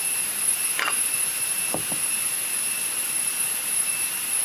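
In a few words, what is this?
insects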